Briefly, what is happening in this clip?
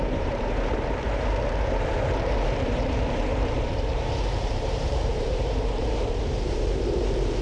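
Steady wind rush and low buffeting on the camera microphone, with tyre noise from a road bike descending fast on asphalt.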